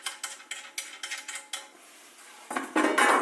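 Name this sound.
metal hardware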